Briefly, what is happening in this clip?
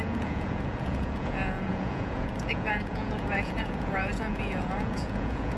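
Steady low rumble of a car's engine and road noise heard inside the cabin, under a woman's voice talking.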